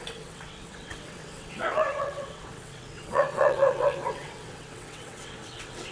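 A dog barking: one short bark about one and a half seconds in, then a quick run of several barks a second and a half later, over a steady low hum.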